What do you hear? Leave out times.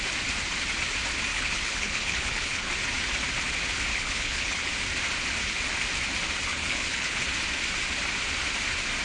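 Small rocky garden waterfall splashing steadily into a pond, an even hiss of falling water.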